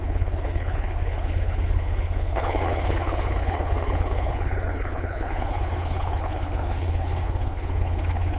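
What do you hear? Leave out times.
Sikorsky S-92A helicopter taxiing with its rotors turning: a loud, steady turbine-and-rotor noise over a strong low hum.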